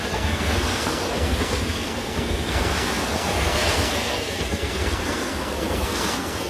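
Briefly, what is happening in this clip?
A train running past close by.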